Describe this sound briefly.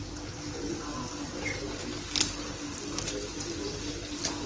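Lettuce leaves torn by hand.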